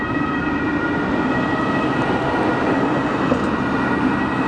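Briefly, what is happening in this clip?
German ambulance two-tone sirens (Martinshorn) sounding as the ambulances drive past.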